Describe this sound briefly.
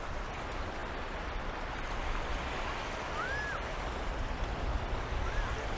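Steady rush of surf on a beach, with a strong low rumble of wind on the microphone.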